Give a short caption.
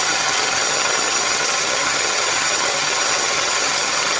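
16mm film projector running: a steady mechanical hum and whir with a constant hiss, unchanging throughout.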